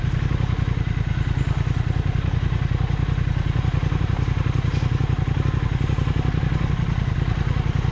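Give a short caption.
Triumph Speed Twin 1200's parallel-twin engine running steadily at an even pitch, with no revving.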